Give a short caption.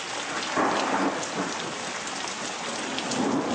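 Heavy rain falling steadily.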